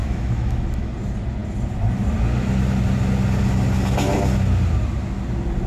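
Daihatsu Xenia 1.0's three-cylinder engine revved with the throttle held open while the car stands still, hanging around 3000 rpm and climbing no higher: the engine is stuck at a 3000 rpm ceiling, the fault being diagnosed.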